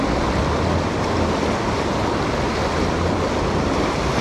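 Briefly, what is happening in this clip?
Dull underwater sloshing and knocks with the treble cut off as a hand releases a perch below the surface.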